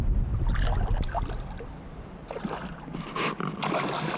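Wind buffeting the microphone, then, about three and a half seconds in, a hooked redfish splashing at the surface beside the boat in a few short bursts.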